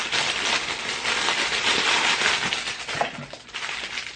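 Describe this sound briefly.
Clear plastic packaging crinkling as it is handled and pulled open.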